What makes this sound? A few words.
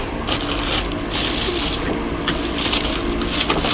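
plastic bag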